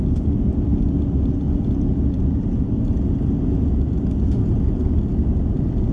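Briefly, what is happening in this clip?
Passenger jet cabin noise during takeoff and initial climb, heard from inside the cabin: a loud, steady low rumble of the engines and rushing air that holds even throughout.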